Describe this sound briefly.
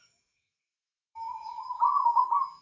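Zebra dove (perkutut) singing.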